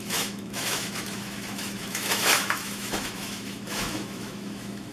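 Clear plastic bag crinkling and rustling in irregular bursts as it is pulled off a cordless stick vacuum's main body, the loudest rustle about two and a half seconds in. A steady low hum runs underneath.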